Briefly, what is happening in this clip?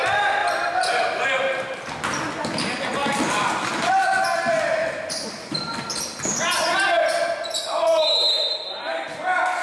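A basketball bouncing on a hardwood gym floor, with many overlapping voices of players, coaches and onlookers calling out, echoing around a large gym.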